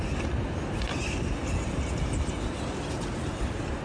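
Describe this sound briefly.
Wind buffeting the microphone over the steady wash of ocean surf.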